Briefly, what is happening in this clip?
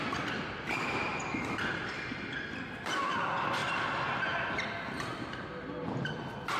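Badminton doubles rally: sharp racket strikes on the shuttlecock and shoes squeaking on the court mat, echoing in a large hall.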